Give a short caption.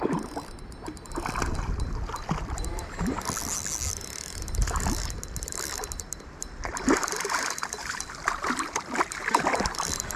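Water splashing in irregular bursts as a hooked trout thrashes and fights at the surface.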